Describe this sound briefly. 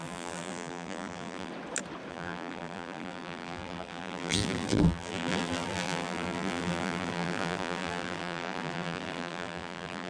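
Water lapping and rippling against a kayak hull in a tidal current.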